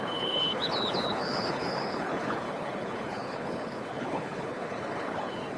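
Steady rushing of river water, with a few short, high bird whistles over it, some jumping quickly in pitch.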